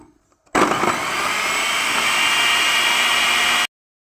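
Electric mixer grinder running, grinding chopped onion and tomato into a paste. It starts suddenly just under a second in, runs steadily with a high whine, and cuts off just before the end.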